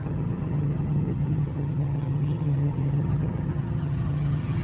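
Motorcycle engine running steadily while riding along a street: a constant low hum under a rushing noise, getting louder about a quarter second in.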